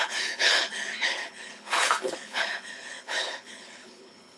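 A boy panting hard in loud gasps, about two a second, growing fainter and dying away near the end.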